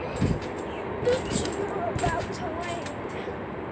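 A boy bouncing on a netted backyard trampoline: a few low thumps of the mat, about half a second in and again around two seconds in, with short crackles and a faint voice in the background.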